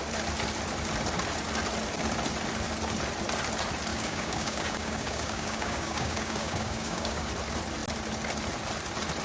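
Steady hiss of the boat's water sprays spattering onto the sea surface alongside the hull, over the steady hum of the vessel's engine.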